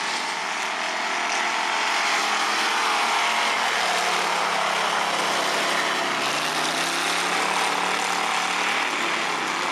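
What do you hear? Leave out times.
Dirt-track race car engines running at speed around the oval.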